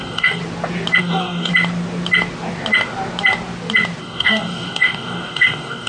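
Dash cam key beeps: about a dozen short high beeps at an even pace of under two a second. Each is the camera's button-press confirmation as it steps to the next stored photo.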